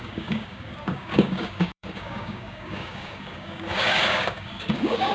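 Hand scooping brined green olives mixed with chopped celery, grated carrot and pepper in a plastic bowl: wet rustling and rubbing, with a louder rustle about four seconds in.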